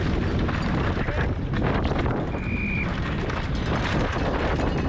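Downhill mountain bike racing down a loose gravel and rock track at speed: wind rushing over the camera microphone, tyres crunching over stones, and the bike rattling and knocking over the bumps. A brief high-pitched tone sounds about halfway through.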